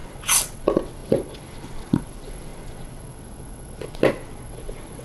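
Metal pipe-tobacco tin being pried open: a few faint clicks and scrapes, a short hiss under half a second in, and one sharper click about four seconds in.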